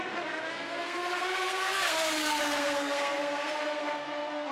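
Ferrari 550 Maranello GT race car's V12 engine at full throttle, its pitch climbing and then dropping suddenly about one and a half seconds in as it shifts up, with another upshift near the end. It is loudest around the first shift.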